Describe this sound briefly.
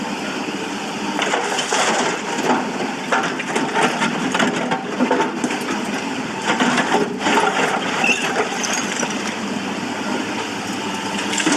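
SANY SY225C hydraulic excavator working broken stone: the steel bucket scrapes and digs through rock, with frequent hard knocks and clattering of stones over the diesel engine running under load.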